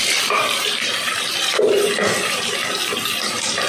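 Sliced onions and curry leaves frying in hot oil with a steady sizzle, while a wooden spoon stirs them around the pot, with a few short scrapes and knocks against the pot.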